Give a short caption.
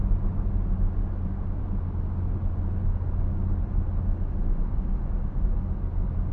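Cabin sound of a Saab 9-3 Turbo X on the road: its turbocharged 2.8-litre V6 runs with a steady low drone under road noise from studded winter tyres.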